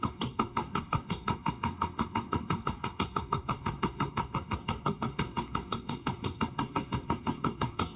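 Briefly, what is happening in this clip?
A light hammer tapping a ball-ended steel punch to stipple the machined plate's surface, giving it a cast-bronze texture.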